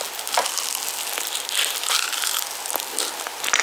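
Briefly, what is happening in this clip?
Close-miked chewing of a mouthful of spiced orange cake: sticky, moist mouth sounds with irregular small clicks and crackles.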